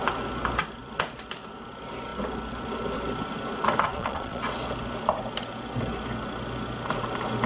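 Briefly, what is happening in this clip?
Small Torx screwdriver backing screws out of a GPS unit's plastic rear case: scattered light clicks and ticks over a steady low background hum.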